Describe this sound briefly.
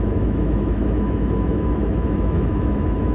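Steady jet-engine hum and cabin rumble inside an Airbus A321 taxiing.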